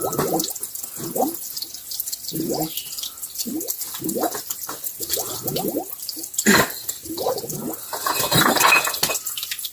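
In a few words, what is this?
hoe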